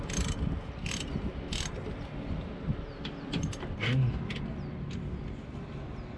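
Hand tools working on the truck's metal oil-tank fittings: three short rasping, ratchet-like strokes about two-thirds of a second apart, then a scatter of light clicks and clinks over a low steady rumble.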